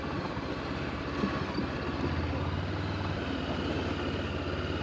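Honda CB400X's parallel-twin engine running steadily under an even rushing noise.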